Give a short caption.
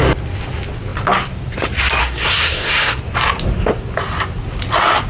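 A brush being worked in a basin of dark cleaning liquid: scattered small scrapes, clicks and splashes.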